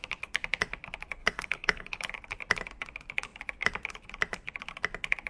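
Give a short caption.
Continuous fast typing on a clear polycarbonate Obliterated75 mechanical keyboard with an FR4 plate, lubed Alpaca linear switches with TX films, and SA profile keycaps: a dense, unbroken stream of keystrokes.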